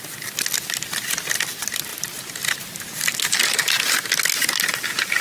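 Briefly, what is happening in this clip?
Thin plastic MRE drink-mix pouch crinkling and rustling as it is torn open and handled, a stream of small irregular crackles.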